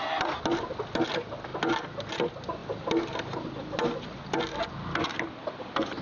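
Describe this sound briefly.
A broad knife chipping and scraping at a split bamboo tube: many short knocks and clicks. Later, a rooster crows.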